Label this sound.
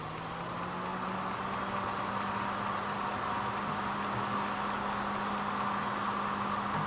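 power supply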